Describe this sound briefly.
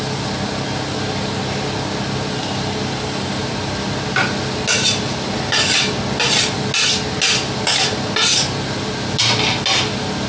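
A metal spoon knocking and scraping against a frying pan in about a dozen irregular clicks while stirring a vegetable and paneer filling.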